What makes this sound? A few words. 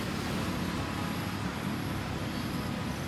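traffic noise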